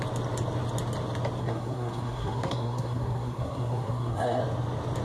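Light, irregular clicks and taps of fingers handling thread and a metal bobbin on a vintage Singer sewing machine's bobbin winder while the thread is wrapped and tightened, over a steady low hum.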